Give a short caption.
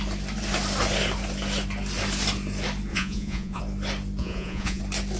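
Close-miked chewing of crisp raw vegetables and herbs: irregular crunches and wet mouth noises, with herb sprigs rustling as they are picked, over a steady low hum.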